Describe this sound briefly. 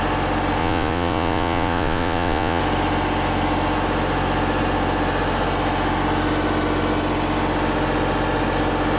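Miller 400D welder generator's diesel engine running steadily, carrying a light load of about 15 amps.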